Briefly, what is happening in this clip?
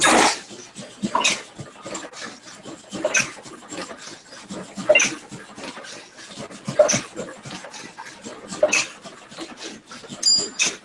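Clamshell platen press, a foil press set up for die cutting, running and perforating and punching paper sheets.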